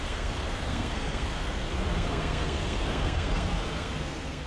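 Coupled E5 and E6 series Shinkansen trains passing at speed: a steady rushing noise with a deep rumble underneath, fading over the last second as the train moves away.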